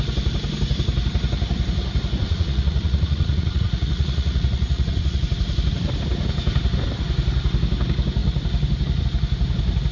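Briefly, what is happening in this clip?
Boeing CH-47 Chinook tandem-rotor helicopter hovering low, its rotor blades beating in a loud, rapid, steady pulse.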